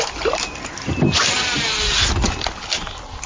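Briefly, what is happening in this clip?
A baitcasting reel cast.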